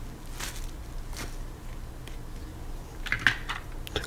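Plastic zip-lock bags of game pieces faintly rustling and crinkling as they are handled and set down, with a quick cluster of crinkles near the end.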